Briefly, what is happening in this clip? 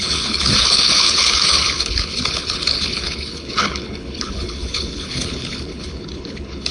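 Rustling and crackling of dry grass and twigs being handled and stepped through.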